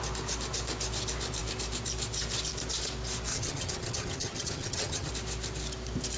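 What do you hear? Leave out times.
Rubber cement pickup rubbed back and forth over gouache-painted paper, lifting off the dried rubber cement resist: soft, uneven rubbing and scratching with occasional light scrapes and taps. A steady electrical hum sits underneath.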